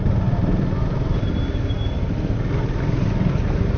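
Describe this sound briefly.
Motorcycle engine running steadily as the bike is ridden, heard from the rider's seat as a continuous low rumble mixed with road noise.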